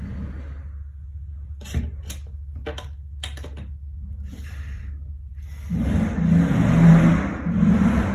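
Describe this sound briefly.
Handling noise from working at a toilet flange on a tiled floor: scattered light clicks and knocks over a steady low hum, with three longer rubbing, rustling sounds.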